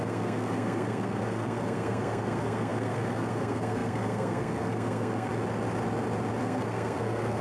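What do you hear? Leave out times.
Steady machinery noise with a low hum, cut by two brief dropouts.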